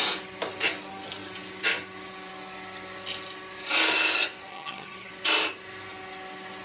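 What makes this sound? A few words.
facing machine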